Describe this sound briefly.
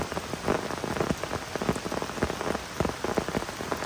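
Heavy rain pouring steadily, pattering on the tent, leaves and forest floor. A low rumble swells up a few times underneath it.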